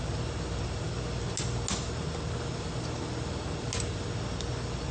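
Steel surgical instruments, a needle driver and tissue forceps, clicking as they grip and release a curved suture needle: several sharp clicks, two close together about one and a half seconds in and the loudest near four seconds in.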